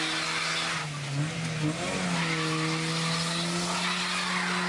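Car doing a burnout: the engine is held at high revs while the spinning tyres screech, with a brief dip and recovery in revs about one and a half seconds in.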